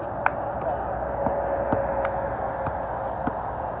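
Basketball bouncing on an outdoor hard court: about six sharp thuds at uneven intervals, the loudest about half a second in, over a steady hiss of wind and faint voices.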